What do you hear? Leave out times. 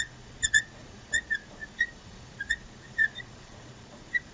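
Marker squeaking on a glass lightboard as words are written.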